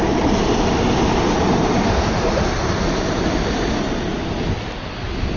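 Rushing stream water pouring over rocks in a small cascade, heard close up as a loud, steady rush; it drops away about four and a half seconds in.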